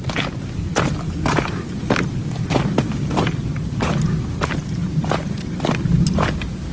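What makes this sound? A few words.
footsteps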